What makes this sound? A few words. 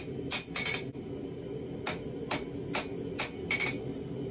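hammer on anvil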